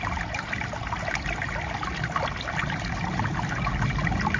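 Small shallow woodland stream burbling and trickling over stones and leaf litter: a steady, dense patter of little splashes with a low rumble underneath.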